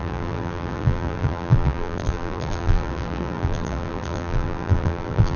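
Computer keyboard typing: short keystroke clicks in a few small clusters as a layer name is typed in.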